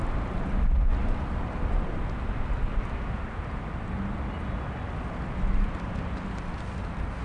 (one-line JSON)
{"title": "Binckhorst, Poolsterstraat, Den Haag - Poolsterstraat", "date": "2012-11-14 13:00:00", "description": "Recorded with Zoom H4n Portable Digital Recorder", "latitude": "52.07", "longitude": "4.33", "timezone": "Europe/Amsterdam"}